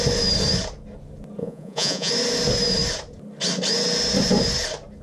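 Cordless drill with a small counterbore bit drilling screw holes in a window frame, run in three short bursts of about a second each with a steady whine.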